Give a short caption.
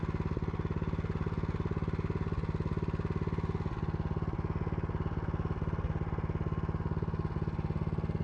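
Motor Sich walk-behind tractor's engine running steadily under load while pulling a reversible plough.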